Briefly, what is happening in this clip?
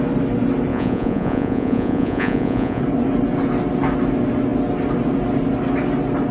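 A steady low hum runs underneath, with a few faint small clicks from a metal nib being worked into a feather quill pen's holder.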